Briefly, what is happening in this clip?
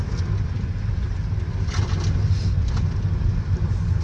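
A Toyota car driving on wet, slushy roads, heard from inside the cabin.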